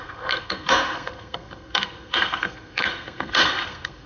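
Small pieces of metal type and spacing material clicking and tapping as they are nudged into place to center a letterpress form in its chase. A handful of sharp, irregular clicks, the strongest a little under a second in and again around two, three and three and a half seconds.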